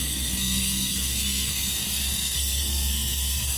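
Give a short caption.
Steady high-pitched hiss.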